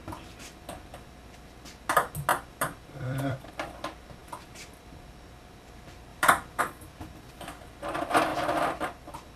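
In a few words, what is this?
table tennis ball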